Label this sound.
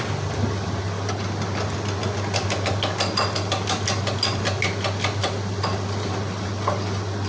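spoon stirring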